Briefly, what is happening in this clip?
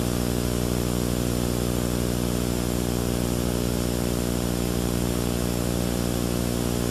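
Steady electrical hum and hiss of a VHS tape transfer.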